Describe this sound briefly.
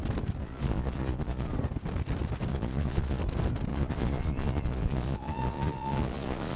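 Jet boat running at speed on a river: a loud steady rush of engine, water jet and spray, with wind buffeting the microphone.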